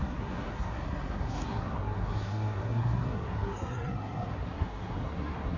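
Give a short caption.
Steady city street traffic: road vehicles passing on a busy road, a continuous rumble with no breaks.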